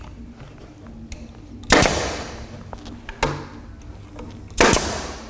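Pneumatic nail gun firing twice, about three seconds apart, fastening rubber U-Boat isolation mounts to wooden floor joists. Each shot is a sharp crack followed by a short hiss of exhaust air, with a lighter click between the two.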